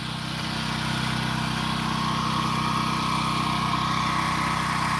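Steady engine drone from a parked food truck, getting louder over the first couple of seconds, with a higher whining tone joining it about two seconds in.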